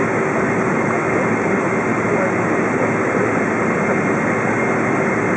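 Steady in-cabin noise of a Boeing 777-200's General Electric GE90 engines running at low taxi power, an even rush with a faint steady whine.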